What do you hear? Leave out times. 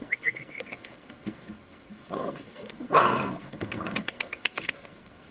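Five-week-old Alabay (Turkmen shepherd dog) puppies whining.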